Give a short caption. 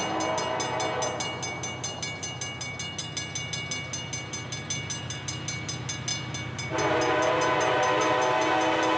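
Grade-crossing warning bell ringing in a rapid steady rhythm as the crossing activates.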